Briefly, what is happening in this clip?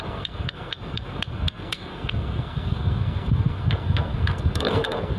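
Rose-ringed parakeet handling a plastic lid in its beak, the lid clicking against the cage wire.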